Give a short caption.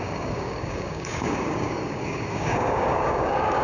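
Roller hockey in play: a steady rolling noise from quad skate wheels on the rink floor, with a few sharp clacks of sticks striking the ball.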